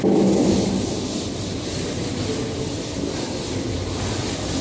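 A chalkboard being wiped clean with a duster, rubbing back and forth in repeated strokes. It starts abruptly just after the beginning, then goes on as a steady scrubbing hiss.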